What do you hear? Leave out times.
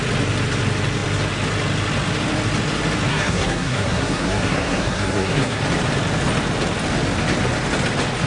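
A road vehicle driving at a steady speed: a continuous low rumble of engine and road noise, heard from on board.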